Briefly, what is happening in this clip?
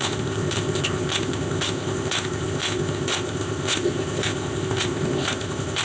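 Close-miked chewing of raw, uncooked white rice.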